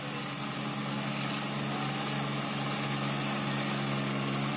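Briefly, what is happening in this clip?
Two farm tractors' diesel engines running hard under load, pulling against each other in a tug-of-war, a steady drone that grows gradually louder.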